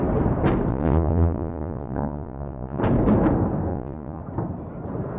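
Explosions from an aerial bombardment: a string of about six heavy blasts, sharp cracks over a continuous deep rumble, one right at the start, a cluster about 2.9 s in and another near the end.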